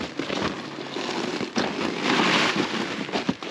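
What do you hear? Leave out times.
Loaded plastic ice-fishing sled being dragged and shoved over snow, scraping and sliding in irregular bursts, with boots crunching in the snow.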